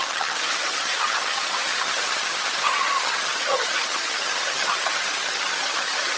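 Fritters deep-frying in hot oil in an iron kadai, the oil sizzling steadily.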